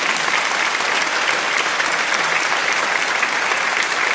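Steady applause: many hands clapping at an even level.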